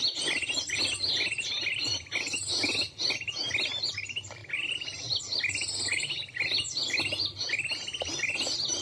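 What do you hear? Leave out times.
Small birds chirping without a break.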